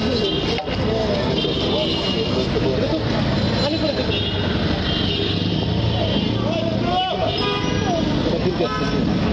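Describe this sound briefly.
Busy market street noise: people talking in the background, vehicle engines running and horns tooting, with a few sharp knocks along the way.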